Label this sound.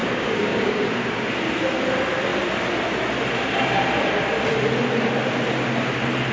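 fan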